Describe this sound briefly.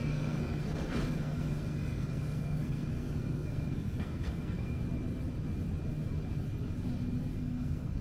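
Supermarket ambience: a steady low hum from refrigerated display cases and store ventilation.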